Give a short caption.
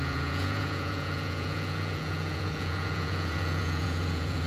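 Heavy diesel engine of a construction machine running steadily, a deep even drone.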